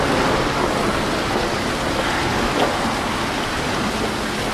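Outdoor street ambience: a steady rushing wash of noise, with a faint click about three seconds in.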